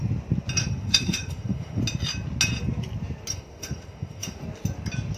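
Spoons and dishes clinking at a meal table: short, sharp, irregular clinks, a couple a second, over a low background rumble.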